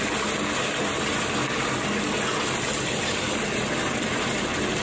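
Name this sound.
water tap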